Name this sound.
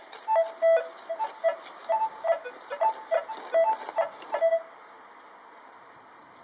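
metal detector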